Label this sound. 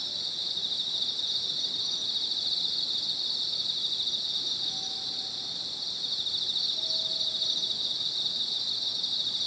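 cricket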